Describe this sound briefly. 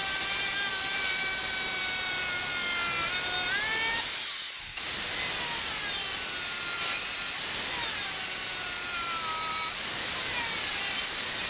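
Angle grinder with an abrasive disc grinding the steel edge of a forged hot cut hardy held in a vise: a high whine that wavers in pitch as the disc bears on the work, stopping and restarting a few times.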